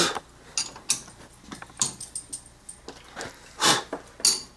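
Metal tools and parts clinking and knocking at a lathe as a workpiece is set up to be driven between centers: several sharp, irregular knocks, one slightly longer clunk about four seconds in.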